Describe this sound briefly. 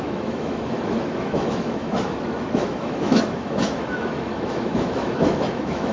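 Express train running, heard from on board.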